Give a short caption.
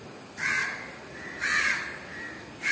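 A bird calling loudly and repeatedly.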